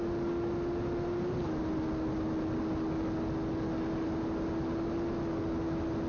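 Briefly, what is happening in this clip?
Honda CBR650F inline-four engine under way.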